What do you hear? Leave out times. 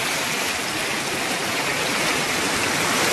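River water rushing steadily: an even, unbroken wash of noise.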